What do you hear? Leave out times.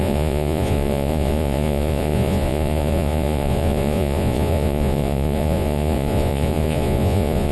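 Steady low ventilation hum, with a handful of faint, sharp clicks scattered through it as cartridges are fed into a revolver's swung-out cylinder.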